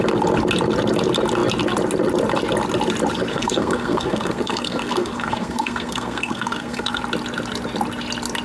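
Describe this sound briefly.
Ninja Specialty Coffee Maker brewing over ice: a stream of hot coffee runs and splashes into a plastic cup of ice, over a steady low hum.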